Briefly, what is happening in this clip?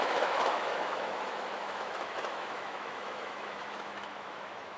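Miniature 7¼-inch gauge ride-on locomotive, a maroon diesel-outline engine with its driver aboard, running past close by on the rails and away along the track.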